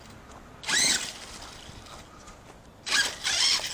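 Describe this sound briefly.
Arrma Kraton 6S RC truck's brushless motor whining in a series of short throttle bursts, each rising sharply in pitch.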